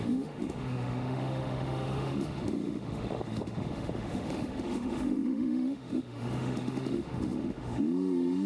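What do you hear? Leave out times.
Dirt bike engine revving up and easing off again and again as it is ridden along a dirt trail, with steady wind and trail noise underneath.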